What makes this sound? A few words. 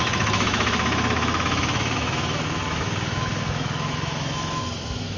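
vehicle engine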